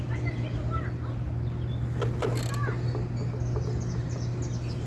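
Outdoor background: a steady low hum with faint bird-like chirps, and a couple of light clicks a little over two seconds in.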